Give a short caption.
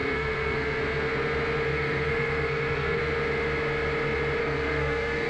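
Quadcopter drone in flight, its motors and propellers making one loud, steady whine whose pitch wavers slightly.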